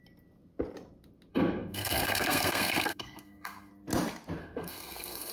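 Ice cubes clatter out of a refrigerator door's ice dispenser into a drinking glass for about a second and a half, followed by a few separate clinks and one sharp knock. Near the end, water starts pouring steadily from the dispenser into the glass.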